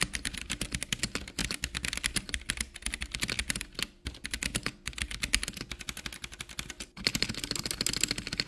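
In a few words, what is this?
mechanical keyboard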